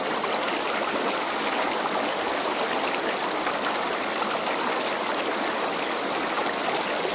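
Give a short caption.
Mara River water rushing steadily past the rocks of its bank, an unbroken, even hiss.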